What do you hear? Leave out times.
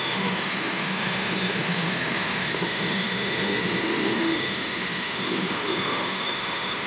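Handheld electric paddle mixer running steadily, its paddle churning cement and water into a slurry in a metal bucket.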